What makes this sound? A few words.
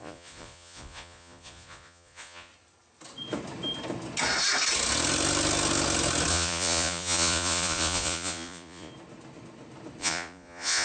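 truck engine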